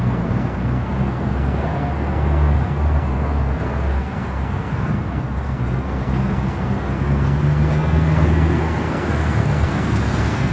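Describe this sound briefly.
Car engine running as the car drives by close to the ground, its pitch rising and falling.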